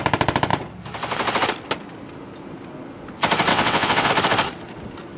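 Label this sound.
machine gun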